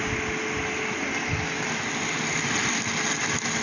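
A steady low hum and hiss of kitchen appliance noise, with a higher hiss that builds from about halfway through: food starting to fry in a steel pan.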